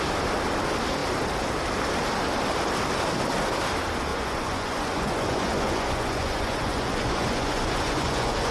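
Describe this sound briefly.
Ocean waves washing on a shore.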